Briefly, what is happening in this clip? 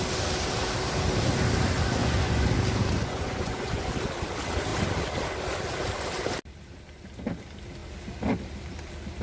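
Rain and road traffic on waterlogged streets: a steady wash of noise as vehicles drive through the water.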